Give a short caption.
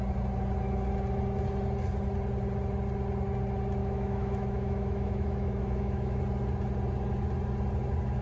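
Scania N94UD double-decker bus heard from inside the passenger saloon while driving along: its diesel engine pulls steadily under a loud, steady whine from the differential.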